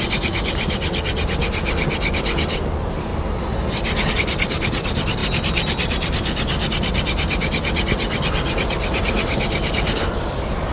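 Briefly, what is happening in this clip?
Hand-drill friction fire: a wooden spindle twirled back and forth between the palms, grinding in the fireboard's socket with a fast, steady rasping rub.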